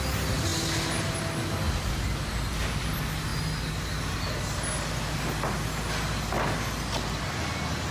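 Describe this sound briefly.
Loud, steady sawmill machinery noise from a chain transfer conveyor carrying sawn cottonwood boards, with frequent knocks and clatter of the boards on the chains.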